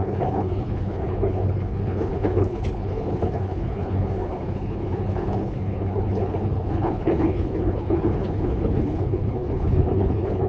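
Interior running noise of a CRRC Changchun EMU-B3 Skytrain car under way: a steady rumble of wheels on rail with a low electric hum, broken by a few sharp clicks from the track.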